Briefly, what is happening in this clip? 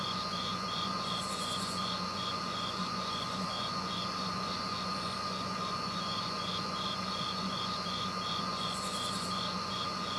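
A steady droning hum with a held tone, over which a rapid, even chirping pulse runs, like night insects.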